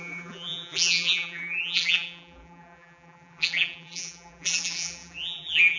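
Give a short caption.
Kapas tembak bulbul singing.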